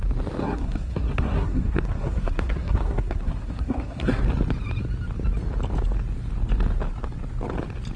Vodní nádrž Hostivař, iceskate expedition
trip along the botič creek to the frozen dam in Hostivař
11 February 2012